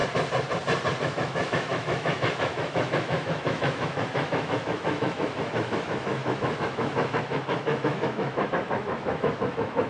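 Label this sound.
steam locomotive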